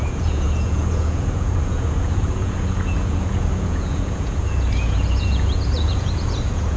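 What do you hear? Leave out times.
Steady low wind rumble on an outdoor creek bank.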